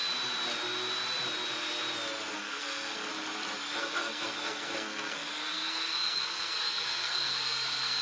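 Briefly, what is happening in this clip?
Harbor Freight corded electric chipper shredder running and chewing leafy branches fed into its hopper. Its high, steady motor whine sags in pitch and recovers several times as it takes each load, with a few short cracks of wood.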